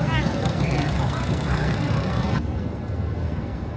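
Busy city street ambience: a steady traffic rumble with passers-by talking. About two and a half seconds in it changes abruptly to a quieter, duller street background.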